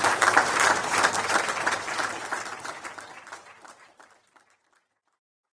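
Audience applauding, a dense patter of many hands clapping that fades away over the second half and stops about four and a half seconds in.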